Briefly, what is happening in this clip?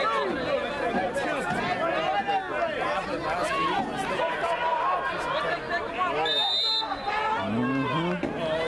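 Crowd of spectators chattering, many voices talking over one another without a break.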